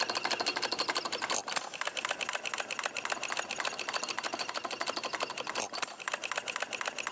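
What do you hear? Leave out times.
Miniature 2.22 cubic inch bar-stock hit-and-miss engine running steadily.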